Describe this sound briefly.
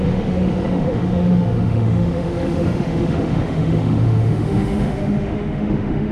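Kintetsu 22000 series ACE limited express electric train running along the platform: a continuous rumble of wheels on rails with a steady electric whine from its motors.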